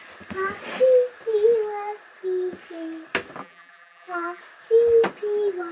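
A young child singing a wordless tune in short held notes that step up and down, with a couple of sharp knocks in between.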